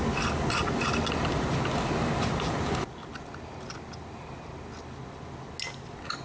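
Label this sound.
revolver parts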